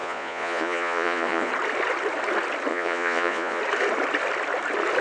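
River water flowing, a steady babbling rush.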